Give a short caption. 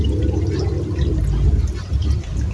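Water splashing and dripping as raw tripe and intestines are squeezed, lifted and turned by hand in a plastic basin of water.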